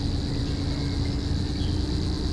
Soundscapes > Other
Chorus of Cicadas and loud motorboat. I recorded this file at about 5:25AM, from the terrace of a house located at Santa Monica Heights, which is a costal residential area near Calapan city (oriental Mindoro, Philippines). However, this dawn recording has been quite unusual. Even if there was some down chorus from local birds, please pay attention to the strange atmosphere created by the cicadas starting to sing while the noise of a very loud motorboat (fast ferry) increases gradually ! At #2:51, the bell of the nearby church started ringing, adding even more flavour to this recording. Recorded in August 2025 with a Zoom H6essential (built-in XY microphones). Fade in/out applied in Audacity.